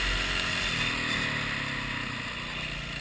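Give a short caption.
Dirt bike engine running under the rider while it travels along a road, with wind rushing over the microphone.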